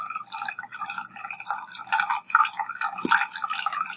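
Thin stream of water poured from a jug into a partly filled glass measuring cup, trickling and splashing unevenly into the water.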